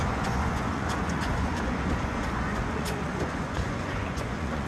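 City street ambience: a steady hum of traffic on the boulevard, with scattered light footstep clicks on the pavement.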